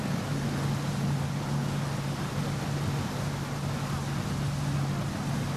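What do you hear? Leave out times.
Boat motor running steadily with an even low hum, over a wash of wind and water noise.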